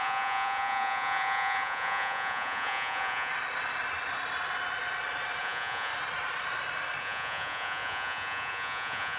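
HO-scale model diesel locomotive's sound-decoder horn sounding, ending about two seconds in, then the steady running noise of a model freight train rolling past on the track.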